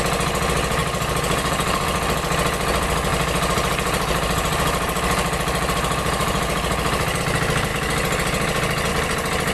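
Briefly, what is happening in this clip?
Outrigger fishing boat's engine running steadily at a constant speed.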